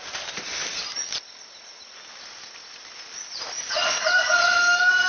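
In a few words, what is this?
chicken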